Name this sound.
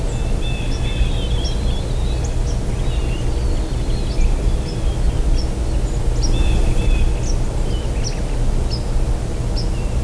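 birds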